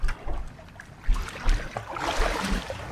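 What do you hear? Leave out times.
Water splashing at the side of a small boat where a hooked blue shark is held alongside, with wind buffeting the microphone in short gusts.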